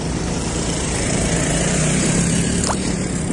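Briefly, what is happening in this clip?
Motorcycle engine running while riding along a road, under steady wind and road noise.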